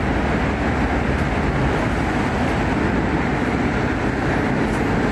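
Steady rush of road traffic passing below, an even wash of noise with a constant low rumble and no distinct single vehicle standing out.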